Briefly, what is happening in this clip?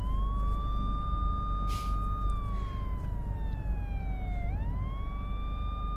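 Ambulance siren on a slow wail.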